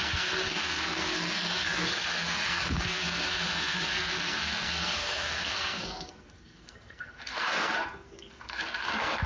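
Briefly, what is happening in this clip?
Tap water running steadily into a stainless steel sink while hands are washed under it, with a few small knocks.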